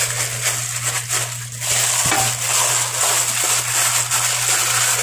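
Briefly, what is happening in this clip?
Clear plastic food-prep glove crinkling and rustling as a hand rubs wet chopped marinade over a raw whole chicken.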